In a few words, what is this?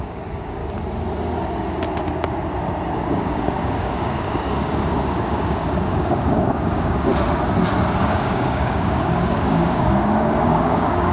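car engine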